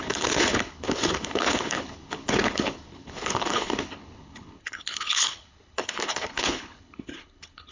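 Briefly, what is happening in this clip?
Potato crisps crunching and rattling in a foil-lined Pringles-style tube as fingers reach in and grab them.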